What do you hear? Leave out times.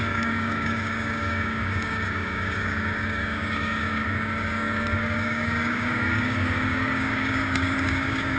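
Snowmobile engine running steadily while riding.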